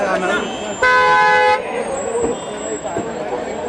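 A car horn sounds once, a short steady blast of under a second about a second in, over people talking and calling out close by.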